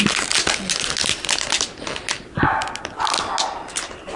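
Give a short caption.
Clear plastic packaging bag crinkling and crackling in irregular handfuls as it is handled.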